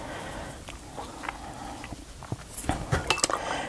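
Paintbrush working in a ceramic watercolour palette: faint brushing with a few light clinks against the ceramic, more of them near the end.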